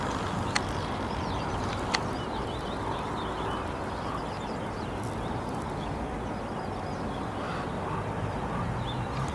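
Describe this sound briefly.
Steady low outdoor rumble of field ambience, with a few sharp clicks.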